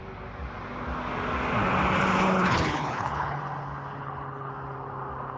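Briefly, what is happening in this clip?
Volkswagen Polo GTI (6C) with a custom exhaust driving past.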